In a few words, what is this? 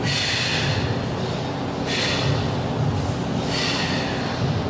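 breathing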